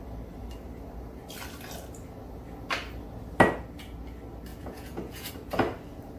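Dry vermouth poured briefly from a metal jigger, then a few sharp clinks and knocks of jigger, glass and bottle on the bar top, the loudest a little past the middle.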